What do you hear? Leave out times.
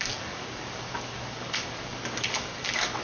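Crinkling of the wrapper as it is peeled off a small square of Nib Mor dark chocolate.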